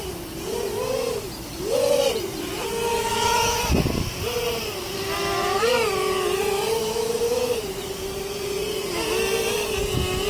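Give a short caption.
Eachine Novice 3 FPV quadcopter's motors and propellers whining in flight, the pitch wobbling up and down constantly with throttle corrections on a test flight at freshly lowered rates. Three brief bursts of low rumbling air noise come through.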